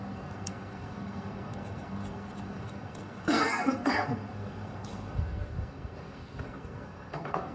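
A person coughs twice in quick succession about three and a half seconds in, over steady background noise.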